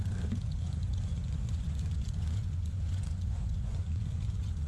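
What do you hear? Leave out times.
Many cruiser motorcycles running together in a massed low, steady rumble.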